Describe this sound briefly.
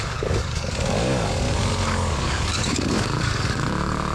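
Dirt bike engines running and being revved.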